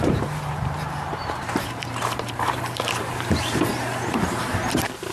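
A vehicle engine idling steadily, with a loud thump just after the start and scattered footsteps, knocks and clicks. The engine hum stops about four and a half seconds in.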